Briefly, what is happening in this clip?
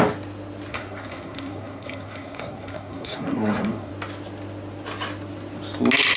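Plastic clicks and knocks from a Samsung NP300V5A laptop's case as it is turned over, set down and worked at along its edge. The knocks come one at a time.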